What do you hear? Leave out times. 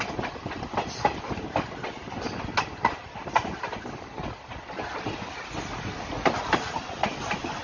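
Train running along the track, heard from on board.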